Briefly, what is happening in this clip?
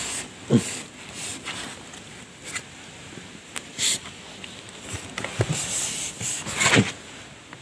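Irregular rubbing, scraping and scattered knocks of hands, clothing and a handheld camera against a bamboo climbing pole and tree bark as a climber works his way down a tall tree.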